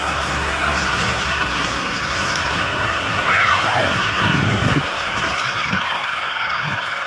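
Farm tractor engine running as it hauls a trolley loaded with sugarcane. About three seconds in there is a short rise-and-fall call, and the low engine sound drops away about five seconds in.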